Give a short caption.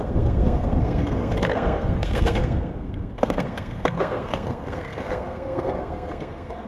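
Skateboard sounds.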